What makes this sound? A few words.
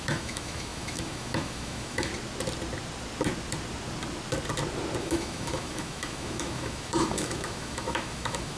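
lock pick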